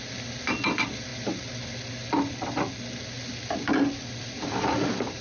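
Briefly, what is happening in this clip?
Chopped liver and tomato sizzling steadily in a frying pan while a wooden spatula stirs them, with irregular knocks and scrapes of the spatula against the pan.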